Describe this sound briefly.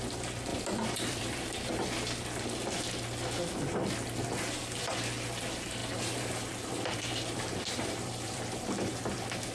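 Tofu in a cream sauce sizzling and simmering in a nonstick frying pan over a gas flame.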